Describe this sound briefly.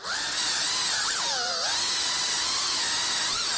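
FPV quadcopter's brushless motors whining.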